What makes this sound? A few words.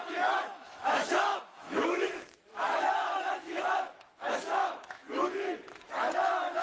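crowd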